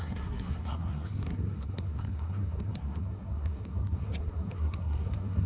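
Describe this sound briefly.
Road noise of a moving pickup truck, heard from inside the cab: a steady low rumble of engine and tyres.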